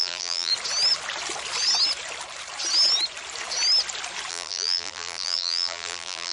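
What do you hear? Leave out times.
Steady heavy rain pouring and splashing.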